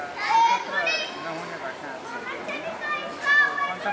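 Children shouting and calling out at play, several high voices rising and falling in pitch, over a man talking.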